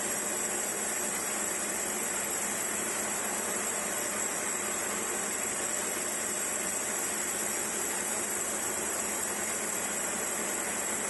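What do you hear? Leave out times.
Sawmill band saw running and cutting lengthwise through a large log: a loud, steady whine of blade and motor with no letup.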